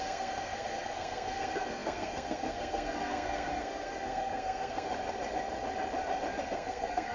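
Freight train flatcars rolling past at steady speed: an even rumble of wheels on rail, with a steady high tone over it.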